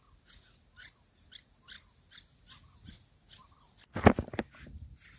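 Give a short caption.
Red-whiskered bulbul nestlings begging at the nest.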